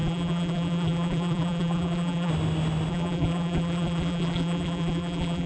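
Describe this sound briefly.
E-flite Park 480 electric motor and propeller of a HobbyZone Super Cub RC plane, heard through a camera mounted on the plane: a steady drone at constant throttle with a thin high whine over a broad rush of noise.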